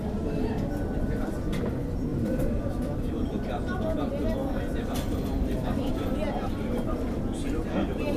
tokyo, airport, passport control
at the passport control gate after arriving at the airport - fingerprint computer and some background sounds
international city maps - topographic field recordings and social ambiences